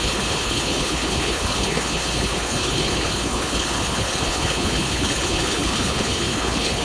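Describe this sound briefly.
Bench grinder running steadily while a rusty steel rod is held against its spinning wheel to strip off surface rust. The grinding sound changes briefly a few times as the rod is shifted on the wheel.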